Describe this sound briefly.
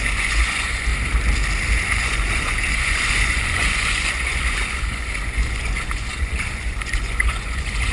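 Strong wind rumbling on the microphone while choppy waves wash and splash against an Eddyline Raven sea kayak's hull, the rush of water swelling and easing with the waves.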